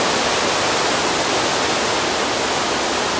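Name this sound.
wind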